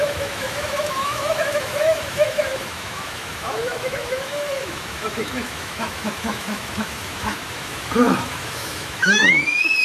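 Heavy rain falling steadily on pavement and lawn, with short stretches of voice and a high squeal near the end.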